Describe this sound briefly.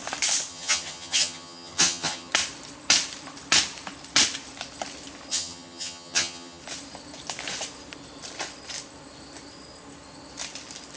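Footsteps crunching through dry leaves, twigs and forest undergrowth.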